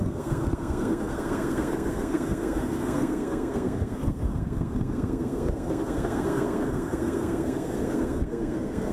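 Banshee roller coaster train running on its track, a loud steady rumble with wind on the microphone.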